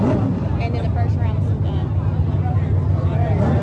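Drag race cars idling at the starting line, a steady low rumble that neither rises nor falls, with people talking over it.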